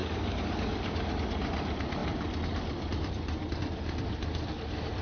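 Tractor engine running steadily under load, pulling a New Holland 848 round baler whose pickup and chamber mechanism rattle along with it as the bale nears full.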